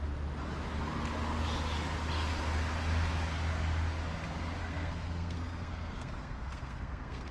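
Road traffic: a motor vehicle running close by, with a steady low engine hum that drops away about five and a half seconds in, over road noise that swells to its loudest around the middle.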